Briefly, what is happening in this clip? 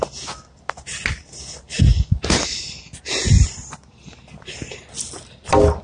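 Phone handling and movement noise: rustles, clicks and several dull thumps as the phone is jostled.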